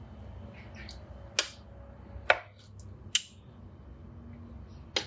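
A wooden spatula knocking against the dishes while thick spinach curry is spooned from a pot into a serving bowl: about five short, sharp knocks at uneven intervals.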